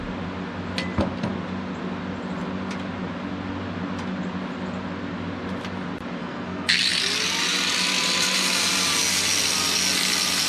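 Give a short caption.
Handheld angle grinder running against the cut end of a cherry log, grinding the top of a bench leg flat.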